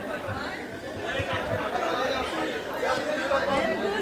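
Chatter of several people talking over one another, with no single voice standing out.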